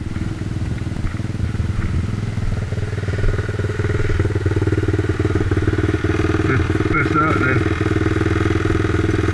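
Stomp pit bike's single-cylinder four-stroke engine idling steadily.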